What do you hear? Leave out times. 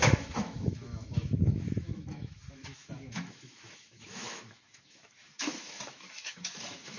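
Steel shovels and hand tools scraping and clattering on concrete and on the steel mould of a cinder block machine as gritty concrete mix is shovelled in, a busy run of irregular scrapes and knocks.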